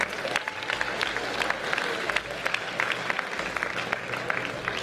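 A crowd of students applauding in a school gymnasium: many hands clapping at once, easing off a little near the end.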